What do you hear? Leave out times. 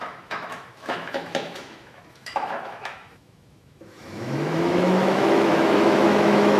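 Clicks and rustles of wire connectors being handled.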